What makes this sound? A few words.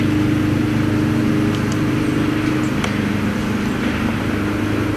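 motor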